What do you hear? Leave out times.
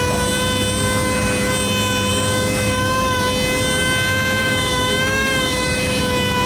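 Air-powered orbital sander running steadily against a plastic bumper cover: a continuous high whine over a low rumble, its pitch wavering slightly as the pad is pressed and moved over the panel.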